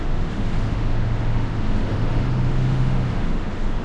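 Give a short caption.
Steady low droning hum and rumble of a cruise ship moving slowly near the pier.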